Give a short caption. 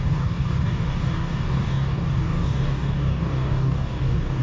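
Motorcycle engine running steadily at low speed, heard from the bike itself.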